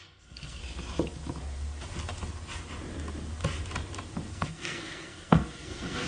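Screw bar clamp being fitted and tightened by hand on a glued wooden leg: faint rubbing, scraping and small clicks of metal and wood, with one sharper knock about five and a half seconds in, over a faint low hum.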